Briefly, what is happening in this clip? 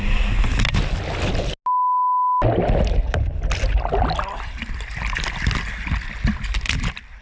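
Jet ski engine running steadily.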